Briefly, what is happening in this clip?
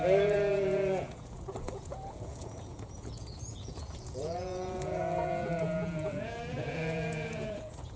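Pekin bantam hens making drawn-out, pitched calls while pecking at feed.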